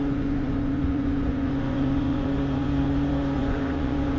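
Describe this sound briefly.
Kawasaki Z800's inline-four engine running through an Akrapovic exhaust, heard from the rider's seat under way.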